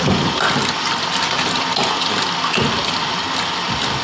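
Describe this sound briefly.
Hot water running from a sink faucet and splashing as a boiled deer skull is rinsed out, with a few knocks and clatters.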